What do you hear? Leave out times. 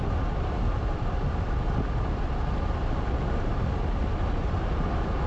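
Steady wind buffeting on the microphone with tyre and road noise from a road bicycle ridden at speed.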